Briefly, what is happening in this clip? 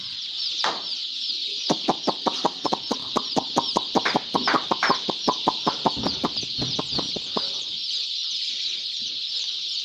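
A large flock of young chicks peeping continuously, many high-pitched chirps overlapping into one steady chorus.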